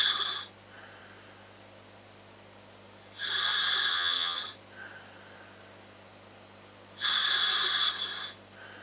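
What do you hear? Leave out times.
Scuba regulator feeding a Dräger full-face mask, hissing as air is drawn through it on each inhalation.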